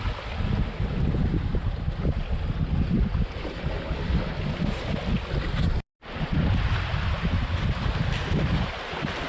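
Wind buffeting the microphone in gusts, over a wash of small waves at the shoreline. The sound cuts out for a moment a little past halfway.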